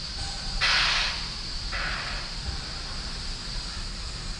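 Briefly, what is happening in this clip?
Pad-side audio of a fuelled Falcon 9: short hisses of gas venting off the rocket during propellant loading.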